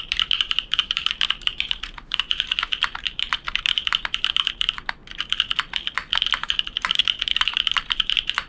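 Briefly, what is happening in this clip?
Fast continuous typing on a Duck Blackbird mechanical keyboard fitted with Krytox 105-lubed Zealios V1 62g tactile switches on a polycarbonate plate, GMK Olivia keycaps and no sound dampening.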